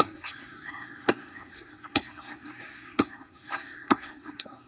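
Heavy cleaver chopping raw chicken on a wooden tree-stump block: about seven sharp thuds at an uneven pace, roughly one a second.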